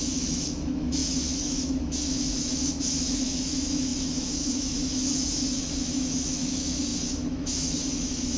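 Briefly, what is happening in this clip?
Gravity-feed paint spray gun hissing as compressed air atomises the paint, with several brief breaks where the trigger is let off.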